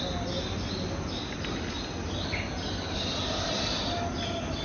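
Steady low background hum with small birds chirping over it, short high chirps repeating every fraction of a second.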